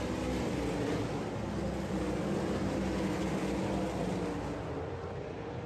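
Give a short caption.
Winged 358 sprint cars' V8 engines racing on a dirt oval, several cars at once, their pitch rising and falling as they pass close.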